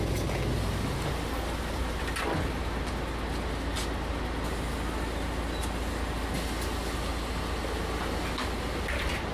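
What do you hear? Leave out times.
Interior of a 1997 Mercedes-Benz O405 GN2 articulated bus on the move.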